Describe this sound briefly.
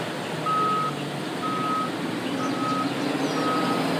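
JCB wheel loader reversing.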